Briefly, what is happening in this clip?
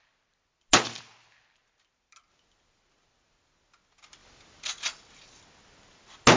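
1943 M1 Carbine firing .30 Carbine rounds in semi-auto, each shot a sharp crack with a short ringing tail.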